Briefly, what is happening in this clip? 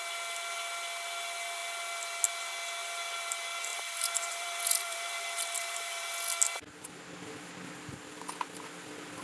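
A small electric motor, of the kind in a mini rotary tool or drill, running at a steady high-pitched whine.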